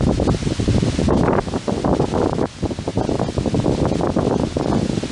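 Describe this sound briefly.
Steady hiss of wind through foliage.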